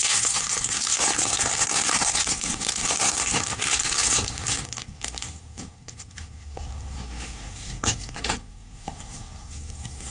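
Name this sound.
card pack wrapper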